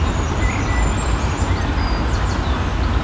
Soundscapes > Nature
Summer Forrest ambience, Balcome, East Sussex, UK
Forrest ambience, recording in a forrest near Balcombe, East Sussex - UK. 6/6/25
birds, birdsong, field-recording, forrest, nature, summer, UK